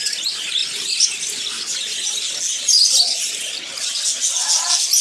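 A flock of budgerigars chattering and chirping without a break, with a louder burst of chirps about two and a half seconds in.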